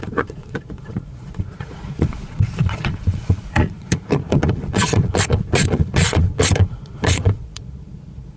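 Socket ratchet clicking in short back-and-forth strokes as a 13 mm bolt is tightened, the clicks coming faster and louder past the middle and stopping near the end.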